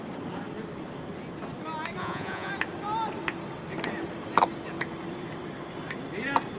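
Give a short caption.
Cricket players' voices calling out across the field in short bursts, heard a few times over a steady background hiss, with a few brief sharp knocks.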